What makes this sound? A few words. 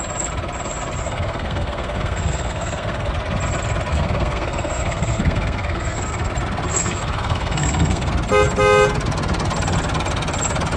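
mini vehicle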